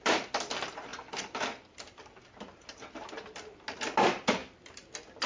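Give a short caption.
Irregular plastic-and-metal clicks and knocks as a fuser unit is slid into an HP Color LaserJet Pro M452-series laser printer and seated in its frame.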